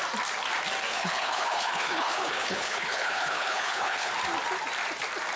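Studio audience applauding with laughter mixed in, a dense, steady clatter of clapping that eases off near the end.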